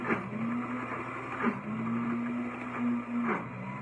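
Deluxe Cooking Blender motor running at speed on its grind setting, churning thick hummus. Its pitch sags briefly three times, each with a short knock, as the tamper pushes the mixture down onto the blades.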